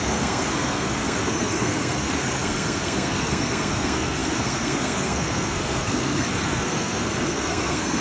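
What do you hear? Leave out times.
A fast-flowing mountain river rushing, a loud, steady, unbroken wash of water noise.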